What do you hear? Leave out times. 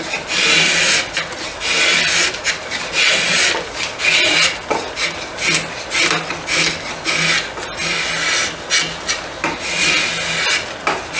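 Drawknife shaving the back of a wooden bucket stave, one pull after another, each cutting stroke peeling off a curled wood shaving.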